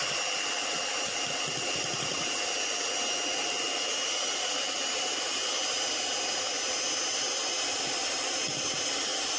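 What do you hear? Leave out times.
Electric hand mixer running at a steady speed, its beaters whipping egg whites into a foam in a bowl.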